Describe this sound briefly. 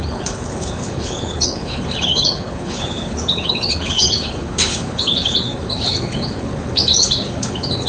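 Hooded siskin × red siskin × canary tri-hybrid finch singing.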